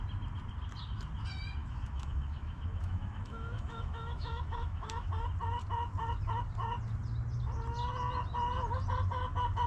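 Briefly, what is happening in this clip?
Backyard chickens clucking.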